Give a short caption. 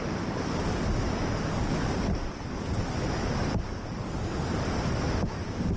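Steady rushing of river whitewater.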